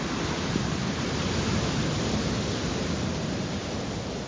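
Ocean surf: a steady rush of breaking waves that swells and then eases off.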